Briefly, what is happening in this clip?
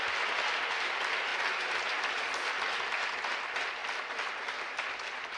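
An audience applauding.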